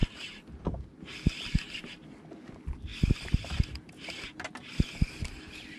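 Fishing kayak and spinning rod and reel being handled while a hooked redfish is played and reeled in: a string of about ten short, irregular knocks and bumps over a steady hiss.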